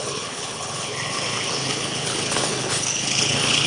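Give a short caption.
Outdoor ambience: a steady high hiss, with short high-pitched chirps now and then and a few sharp clicks.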